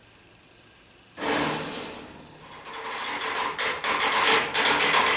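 A sharp strike about one and a half seconds in, then a quick, irregular run of clicks and knocks. It sounds like a percussionist tapping and striking cutlery and tableware on a small table.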